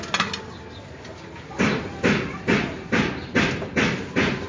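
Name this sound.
scrubbing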